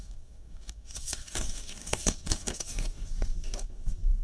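A deck of oracle cards being shuffled and handled: a run of short papery slaps and swishes, then a card laid down.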